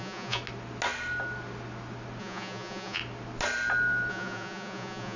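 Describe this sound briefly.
Hammer taps driving a wooden wedge into the top of a new handle seated in a lath hammer's steel head, each tap with a short metallic ring.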